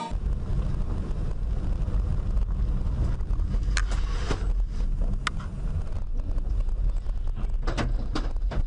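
Steady low rumble of a vehicle on the road heard through a dashcam's microphone, with a few faint knocks, then a sudden loud burst of noise near the end that dies away within a second.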